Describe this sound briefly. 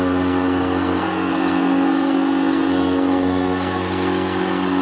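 Harbor Freight dual-action polisher running continuously with a four-inch foam pad, compounding scratches out of a coated car fender.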